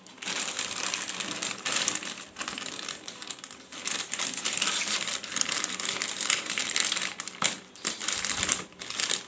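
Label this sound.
plastic packaging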